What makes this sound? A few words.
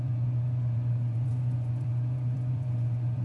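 kitchen motor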